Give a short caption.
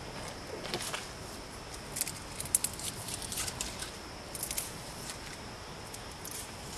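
Irregular light clicks and crackles, some in quick clusters, over a faint steady hiss and a thin steady high tone.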